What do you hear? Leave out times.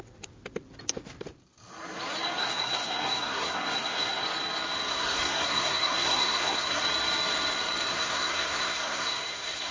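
Small clicks and knocks as a metal part is set into a four-jaw lathe chuck.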